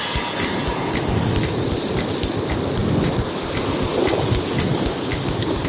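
Fly reel's click-and-pawl drag ticking in an uneven string of sharp clicks, about four a second, as line runs through the reel with a big fish on.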